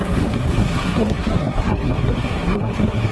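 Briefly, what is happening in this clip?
Wind rushing over the microphone of a moving two-wheeler, with its road and engine noise underneath.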